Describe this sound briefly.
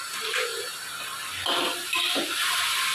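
Leafy greens sizzling in a steel wok over a gas flame, with a steady hiss. A metal spatula clanks against the wok a few times.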